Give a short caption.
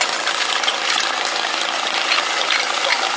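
Portable fire-sport pump's engine running steadily, with the clatter of hose couplings and water splashing in the suction tank.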